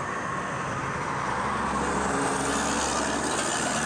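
Road traffic passing close by. In the second half a semi-truck with a multi-axle trailer comes past, and its engine and tyre noise grow louder.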